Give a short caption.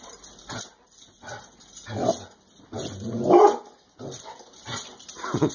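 A dog barking at a televised tennis match in a string of irregular short barks and yips.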